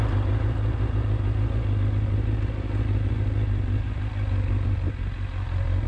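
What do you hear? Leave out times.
Motorcycle ridden at speed, its engine under a loud rush of wind noise.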